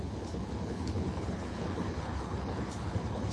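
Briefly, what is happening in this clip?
Wuppertal Schwebebahn suspension-railway car running along its overhead rail, heard from inside the car: a steady low rumble from the steel wheels on the track, with scattered light clicks and rattles.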